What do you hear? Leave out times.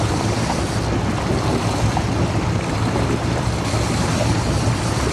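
Fishing boat's engine running steadily at trolling speed, a constant low hum, with wind on the microphone and the wash of waves.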